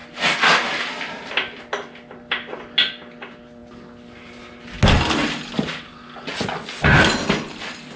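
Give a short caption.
Metal clanks and knocks as a Farmall Cub rear wheel is worked onto the axle hub and its nuts are started on the studs.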